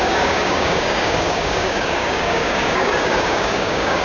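Steady splashing and churning of pool water by swimmers, with faint indistinct voices in the pool hall.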